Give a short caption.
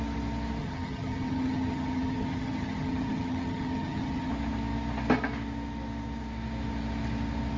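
Heavy engine of track equipment running steadily at idle.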